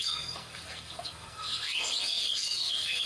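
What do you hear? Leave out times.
Small birds chirping, many short quick calls overlapping one another.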